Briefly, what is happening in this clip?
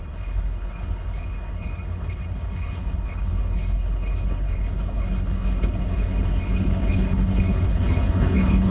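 Illinois Central EMD SD70 diesel locomotive, a 16-cylinder two-stroke, approaching and growing steadily louder.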